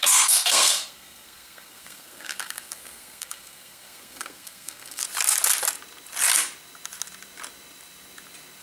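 LEGO brick-shooter model of an ORSIS T-5000 sniper rifle firing with a sharp snap at the start, followed by about a second of plastic clattering. About halfway through come faint clicks, then two louder plastic rattles as the model is handled.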